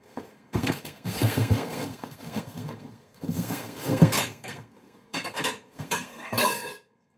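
Metal clothing-rack tubes clattering and knocking against each other as a part falls, mixed with cardboard packaging rustling and scraping. The run of clatters starts about half a second in and stops suddenly near the end, with a brief metallic ring in the last clatters.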